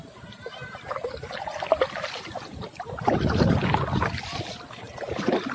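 Pond water sloshing and swirling as a gloved hand churns it at the surface, loudest for a second or so just past the middle, with a few small knocks and rustles before it.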